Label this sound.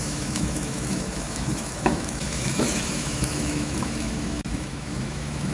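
cooking pot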